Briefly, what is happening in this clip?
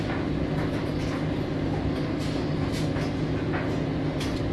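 Wet chewing and lip-smacking while eating fufu with soup by hand, heard as many small irregular clicks. A steady low hum runs underneath.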